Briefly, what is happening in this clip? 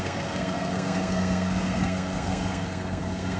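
Kubota rice combine harvester running while it cuts and threshes standing rice, its diesel engine droning steadily under the noise of the machinery.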